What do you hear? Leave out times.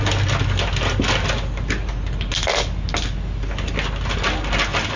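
Busy small clicks, taps and rattles of plastic parts being handled as a label printer's tape cartridge and AA batteries are fitted, with a few louder knocks.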